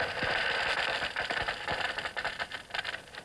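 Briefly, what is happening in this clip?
Newly forming first ice cracking, heard from under the water.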